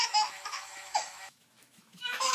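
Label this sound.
baby laughter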